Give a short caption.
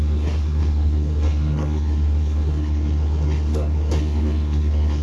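Indian Railways LHB passenger coaches rolling slowly past on the platform line.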